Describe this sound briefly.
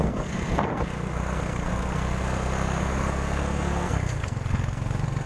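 Motorcycle engine running while riding along a road, with heavy wind rumble on the microphone.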